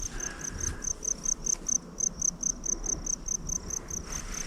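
Insect chirping in meadow grass: a high-pitched chirp repeating steadily about three times a second, fading somewhat near the end.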